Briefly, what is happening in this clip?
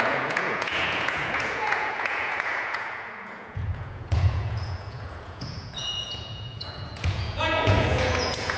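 Table tennis rallies: a celluloid-type ball clicking off rubber bats and the table in quick back-and-forth exchanges, with pauses between points and voices talking in the hall.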